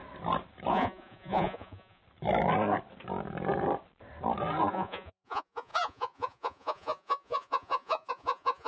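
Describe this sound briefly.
A run of animal calls.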